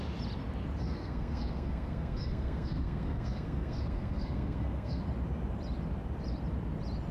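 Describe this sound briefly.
Diesel locomotives of a CN light-engine consist running at low speed, a steady low engine rumble.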